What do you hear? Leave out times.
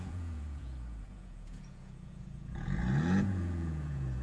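Mercedes-Benz W205 C300's turbocharged four-cylinder engine, through a JHG aftermarket valved exhaust, blipped repeatedly from idle, about a dozen times, each rev rising and falling back.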